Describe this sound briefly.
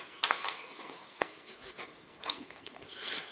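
An Akita puppy chewing and smacking her lips on sticky food that clings to her mouth.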